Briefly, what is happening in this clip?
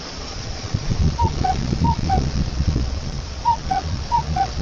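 Wind and sea waves on a rocky shore, a steady rush with low buffeting.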